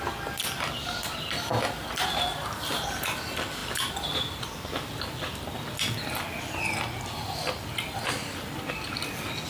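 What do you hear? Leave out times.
A person eating by hand, chewing and biting food that includes raw leunca berries, with many irregular sharp crunches and mouth smacks.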